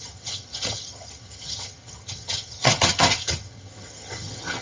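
Gloved hands rustling and patting seed compost in a plastic tray. About three seconds in comes a quick run of sharp taps, the loudest part.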